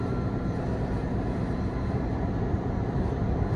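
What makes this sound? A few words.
diesel locomotive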